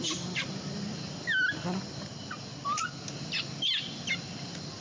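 Baby monkey's short, high-pitched squeaks and chirps, repeated every half second or so, with a few wavering calls, as it writhes on its back in a fit of distress.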